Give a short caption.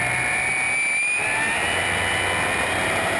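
A 1450 hp supercharged alcohol drag-boat engine, heard from the cockpit. It idles with a high steady whine, which the owner puts down to the gear drive or blower.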